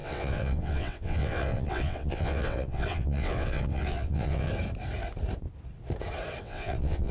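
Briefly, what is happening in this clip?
Newly forged draw knife being pulled through wood stock, a long run of short scraping strokes as it takes shavings.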